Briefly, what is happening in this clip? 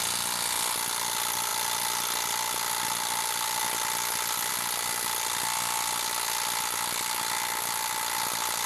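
DeWalt 12V Xtreme brushless impact driver hammering steadily as it slowly drives a 4-inch lag screw into a hardwood log round under heavy load.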